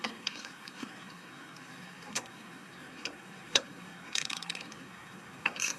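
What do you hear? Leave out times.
Scattered small metallic clicks and taps of a hex key turning the bolts on the pier's aluminium feet as they are tightened down.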